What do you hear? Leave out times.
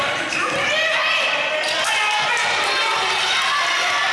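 A basketball bouncing on a gymnasium's hardwood floor during live play, with players' and spectators' voices throughout.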